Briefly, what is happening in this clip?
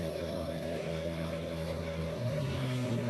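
Compact tractor engine running steadily.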